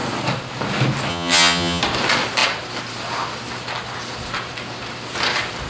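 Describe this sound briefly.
Handling noises while handout sheets are passed around: two sharp knocks.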